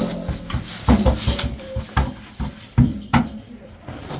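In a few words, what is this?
objects handled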